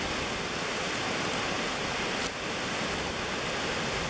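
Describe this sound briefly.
Waterfall: a steady, loud rush of water falling onto rock.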